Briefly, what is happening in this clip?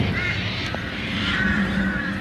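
A group of birds calling with many short, repeated chirps, over a low rumble.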